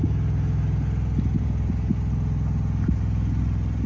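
An engine running steadily with a low, even hum, with scattered footsteps on asphalt over it.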